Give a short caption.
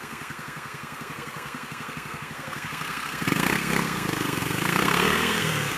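Honda CB300R's single-cylinder four-stroke engine idling steadily.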